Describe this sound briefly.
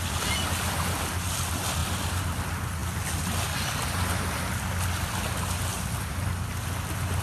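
Small waves washing onto the shore.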